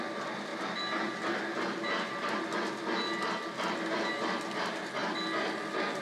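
O-gauge model train running on three-rail track: a steady, rapid clatter of wheels over the rails, with a short tone repeating about once a second.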